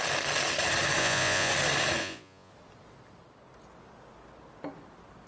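Electric drill running with a twist bit boring into a wooden board, loud for about two and a half seconds with a brief dip about half a second in, then stopping suddenly. A faint click follows a few seconds later.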